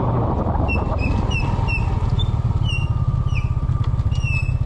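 Motor scooter engine running with a rapid low flutter, over which come about eight short high chirps.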